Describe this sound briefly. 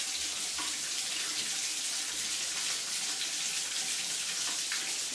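Water gushing steadily out of the open wall supply pipe of a toilet flush valve and splashing onto the toilet, with the valve removed and the line open.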